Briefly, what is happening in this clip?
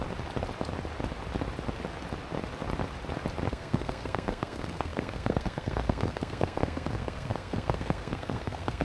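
Heavy rain falling steadily: an even hiss with a dense patter of close, sharp drop hits.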